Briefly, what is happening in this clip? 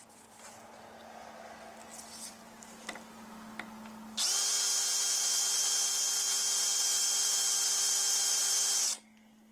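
Power drill boring out a silicone plug in the back of a car horn's metal housing.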